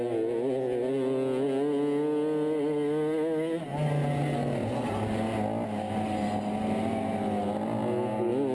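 Small two-stroke moped engine running hard at high revs, its pitch wavering slightly. From about four seconds in, the sound turns rougher and denser for about four seconds before settling back.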